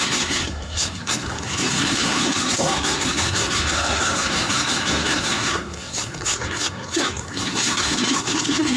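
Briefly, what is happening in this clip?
Passion fruit pulp and sugar being rubbed by hand against a mesh strainer: a rapid, gritty, wet scraping in quick repeated strokes.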